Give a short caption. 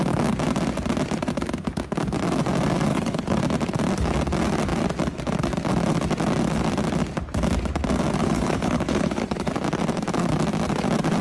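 Fireworks finale: a dense barrage of aerial shell bursts and crackle so thick that the bangs run together into one loud, continuous rumble with no gaps.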